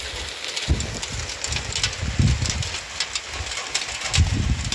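Rain falling on a flat mud roof, with many sharp ticks of drops striking. Gusts of wind buffet the microphone throughout.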